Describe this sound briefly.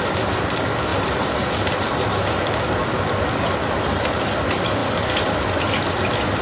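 Soft sizzle and crackle of pancakes cooking in a frying pan, with a faint trickle of water at the kitchen sink where a spatula is being rinsed.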